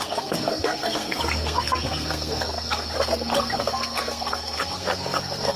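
Pigs eating at a trough, chewing with many small quick clicks, over a steady high-pitched drone of insects.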